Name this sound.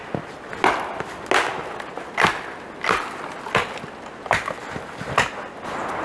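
chopping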